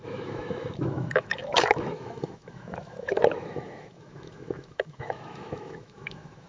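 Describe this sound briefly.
Water gurgling and sloshing around an underwater action camera, broken by irregular clicks and knocks.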